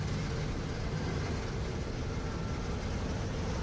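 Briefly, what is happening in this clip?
Claas Tucano 420 combine harvester running under load while cutting wheat: a loud, steady machine drone with a faint steady whine over a low rumble.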